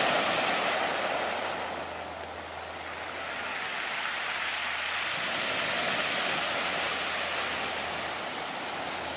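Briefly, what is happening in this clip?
Small waves breaking on a pebble beach and washing up over the stones.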